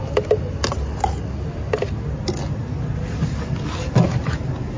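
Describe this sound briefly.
Kitchen utensils clinking and knocking: a metal spoon scraping and tapping a steel pot and a blender jar, in a string of sharp clinks.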